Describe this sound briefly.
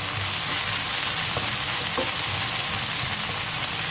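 Diced potatoes sizzling in butter in a non-stick frying pan, with a wooden spatula scraping and knocking against the pan now and then as they are stirred.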